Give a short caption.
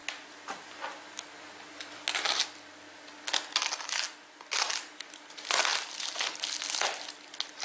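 Foam wrapping and packing tape being cut with a utility knife and pulled apart by hand, crinkling and crackling in irregular bursts.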